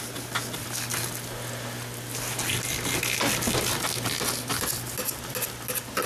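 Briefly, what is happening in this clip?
Serrated knife sawing back and forth through a grilled turkey breast.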